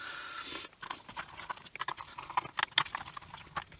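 A short rustle, then irregular light clicks and taps of hands handling the opened plastic charger casing, its wiring and tools on the work mat.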